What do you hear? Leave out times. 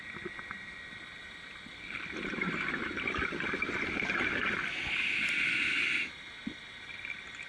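Scuba diver breathing through a regulator underwater.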